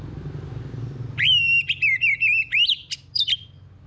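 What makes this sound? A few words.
songbird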